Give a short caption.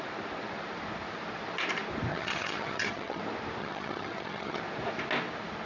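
Plastic flower-shaped interlocking building blocks clicking as pieces are pressed and handled together: a handful of sharp, short clicks at irregular intervals.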